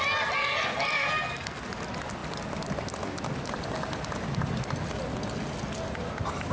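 Several voices calling out loudly together for about a second and a half. Then the general noise of people on an open plaza follows, with scattered footsteps and short voices.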